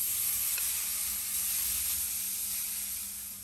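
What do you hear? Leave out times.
Several metal utensil knocks and clinks against a cooking pot.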